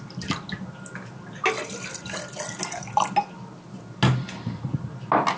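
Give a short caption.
Liquid being poured and dripping into a tall glass test cylinder, with a short rising tone as it fills and light clinks of glass being handled; faint overall.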